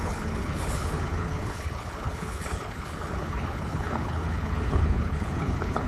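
Hidromek 102S backhoe loader's diesel engine running steadily while the machine stands still, a low continuous engine sound that swells slightly about four and a half seconds in. A few faint clacks of concrete paving stones being handled come through now and then.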